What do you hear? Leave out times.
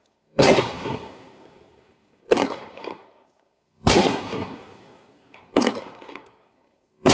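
Class B 350-gram seven-shot firework cake firing.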